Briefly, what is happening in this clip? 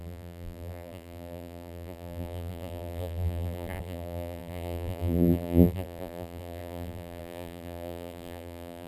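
Low, uneven rumble and rustle of a camera being carried along a grassy trail.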